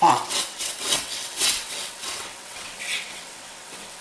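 Knife sawing through the crunchy crust of a buckwheat and zucchini loaf: a few rasping strokes about half a second apart, dying away after about three seconds.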